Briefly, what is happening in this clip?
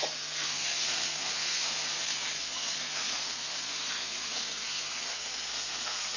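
Steady hiss with a low electrical hum.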